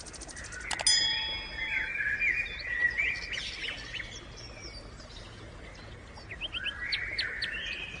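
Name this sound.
bird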